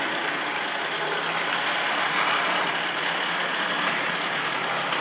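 HO scale model freight cars rolling along the track, a steady whirring rattle of small wheels on rails.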